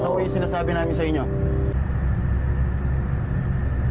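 Film dialogue, a voice speaking for about the first second and a half, over a steady low drone of a ship's engine that carries on alone after the voice stops.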